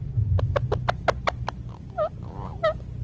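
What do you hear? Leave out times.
A yellow parrot making short, quick, downward-sliding chirps.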